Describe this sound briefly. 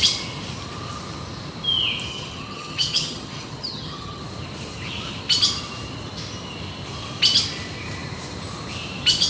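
Birds chirping and calling.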